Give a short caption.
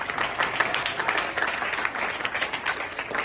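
Audience applauding.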